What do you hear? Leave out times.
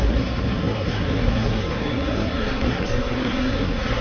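Passenger-cabin noise of a moving Vityaz-M low-floor tram.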